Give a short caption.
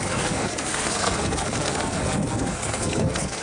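Mountain bike riding over a rough dirt trail: wind buffeting the microphone, tyres on dirt, and the bike rattling and knocking over bumps.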